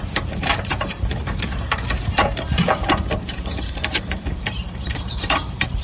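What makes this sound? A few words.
metal fastener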